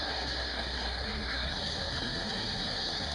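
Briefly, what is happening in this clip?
Goped GSR 25 scooter's small two-stroke engine running close to the onboard camera.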